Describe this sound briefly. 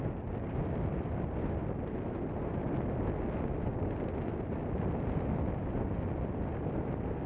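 Wind blowing steadily across the camera microphone, with surf breaking on a sandy beach beneath it.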